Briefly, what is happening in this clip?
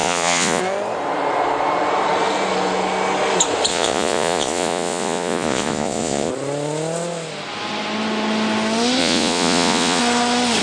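Several World Rally Cars passing at full throttle on gravel, their turbocharged engines revving hard, with the pitch climbing and dropping sharply again and again as they shift and lift.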